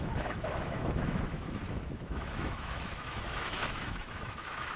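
Wind rushing over the microphone of a skier's camera while skiing downhill, mixed with the hiss of skis sliding over snow.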